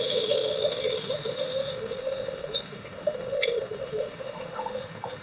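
Walk-behind wheat reaper running in standing wheat, a faint mechanical clatter of its engine and cutter that fades steadily as the machine moves away.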